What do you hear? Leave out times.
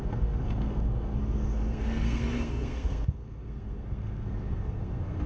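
Nissan R31 Skyline's engine heard from inside the cabin on a hot lap, revving hard and climbing through the gears with a high whine over it in stretches.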